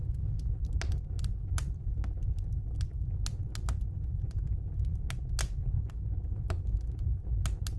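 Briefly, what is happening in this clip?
Wood fire crackling, with irregular sharp pops scattered throughout, a few louder than the rest, over a steady low rumble.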